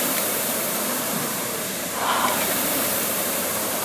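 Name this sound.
rowing machine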